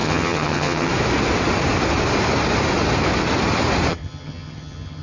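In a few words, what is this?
river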